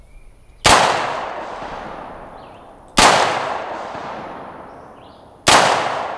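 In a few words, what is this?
pistol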